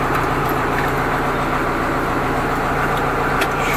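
Deutz-Fahr tractor's diesel engine running steadily, heard from inside the cab.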